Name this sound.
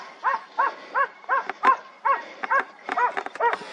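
dog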